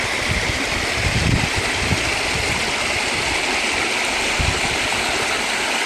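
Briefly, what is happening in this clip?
Shallow mountain stream running over stones.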